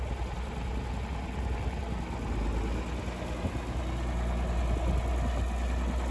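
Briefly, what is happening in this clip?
John Deere 4520's six-cylinder turbocharged diesel engine idling steadily.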